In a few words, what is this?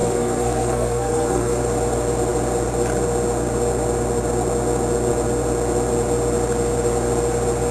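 machine hum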